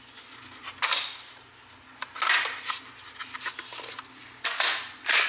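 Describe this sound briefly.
Handling noise from a Crosman AK-47 BB rifle being turned over in the hands: irregular clicks, light knocks and short rubbing or scraping sounds of hands and fittings against the gun's body.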